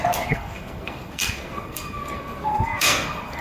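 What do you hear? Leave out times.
Goat kids' hooves clattering on concrete: a handful of sharp, irregular clacks.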